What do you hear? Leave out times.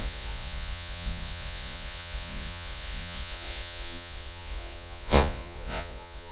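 Vegetables sizzling in a metal kadai while a metal spatula stirs them, scraping and clicking against the pan.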